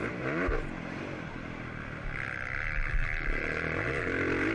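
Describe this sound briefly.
Motocross bike engine heard from the bike's own onboard camera, revving up and down as the rider works the throttle.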